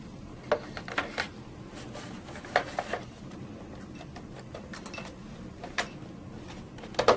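Front cover of an Eaton Series NRX circuit breaker being handled and fitted onto the breaker: a scattering of short knocks and clicks, the loudest near the end, over a steady low hum.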